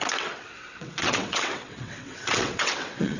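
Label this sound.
hand clapping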